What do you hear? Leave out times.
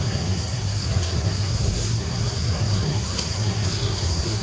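Steady high insect drone in the background, with a low rumble underneath and a few faint clicks.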